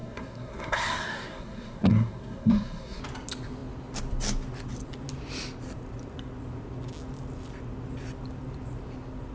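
A short slurp through a drinking straw about half a second in, then two sharp knocks, the loudest sounds. These are followed by scattered mouth clicks and soft chewing of pan pizza close to the microphone, over a steady low hum.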